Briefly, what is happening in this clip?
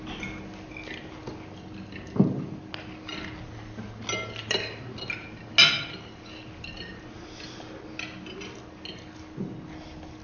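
Cutlery and glassware clinking on plates and the tabletop: scattered sharp clinks and taps.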